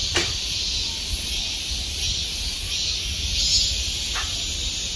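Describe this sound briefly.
Loud summer cicada chorus, a high pulsing buzz, with wind rumbling on the microphone and a few sharp clicks.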